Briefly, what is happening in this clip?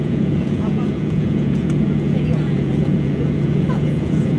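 Steady low drone of a Boeing 737's jet engines at taxi power, heard inside the passenger cabin as the airliner rolls along the taxiway after landing, with faint cabin voices in the background.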